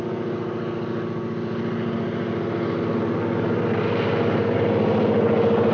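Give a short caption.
Diesel locomotives passing close by, their engines running with a steady drone that grows louder as the units draw alongside.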